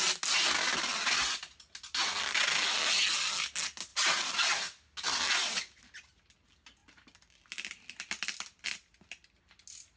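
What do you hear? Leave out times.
Clear packing tape being pulled off the roll and pressed onto a cardboard box.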